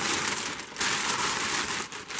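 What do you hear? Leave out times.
Tissue paper and plastic air-pillow packing being crumpled and pressed down into a cardboard box: loud, irregular crinkling and rustling that comes in uneven bursts with short pauses.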